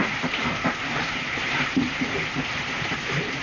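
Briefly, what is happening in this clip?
Plastic bags of fish fry rustling and knocking as they are filled and handled, over a steady hiss.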